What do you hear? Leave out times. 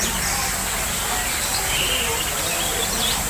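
Many birds calling at once: short chirps and quick whistled glides overlapping throughout, over a steady high hiss.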